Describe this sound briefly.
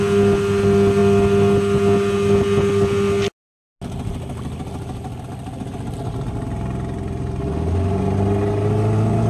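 A Suzuki 15 hp outboard motor running hard under way on a power test, its pitch steady.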